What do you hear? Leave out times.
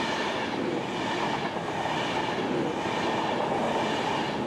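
Avanti West Coast Class 390 Pendolino electric train passing close by. It grows louder as it approaches.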